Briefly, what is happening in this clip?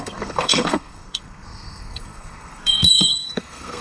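Cardboard box rustling and scraping as a hydraulic bottle jack and its steel handle rods are pulled out.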